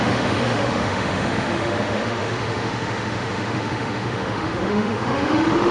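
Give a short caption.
Classic and hot-rod cars' engines running as they drive past one after another.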